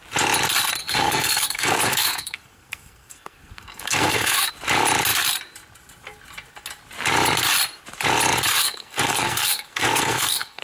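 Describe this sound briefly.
Gas-powered ice auger's small engine being pull-started cold on choke.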